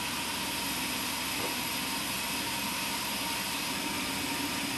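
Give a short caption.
Large vertical band sawmill running steadily: a constant mechanical hum and whine from the band blade and its drive over a broad noise.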